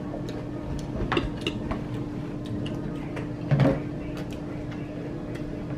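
Metal spoons clinking against ceramic cereal bowls as children eat cereal with milk: a few short clinks, the loudest about three and a half seconds in, over a faint steady hum.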